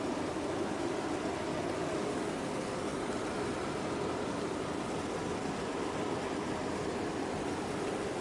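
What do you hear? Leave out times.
Steady, unbroken engine drone from a ship moving close by on the water, under a constant rushing hiss of water and air.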